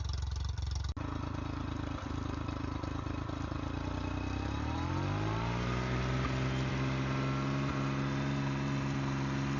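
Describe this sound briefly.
Honda BF50 four-stroke outboard motor running steadily, test-run after a water pump replacement, with water splashing around its lower unit.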